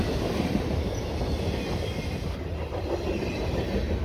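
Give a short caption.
Freight train passing.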